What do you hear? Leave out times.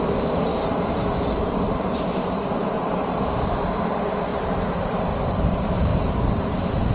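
Jet engines of a taxiing SAS Boeing 737 airliner running, a deep rumble under a thin, steady whine.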